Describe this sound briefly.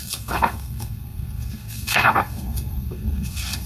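Paper pages of a colouring book being turned and pressed flat by hand: soft rustles and swishes of paper.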